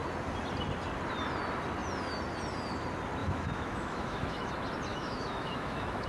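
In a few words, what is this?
bird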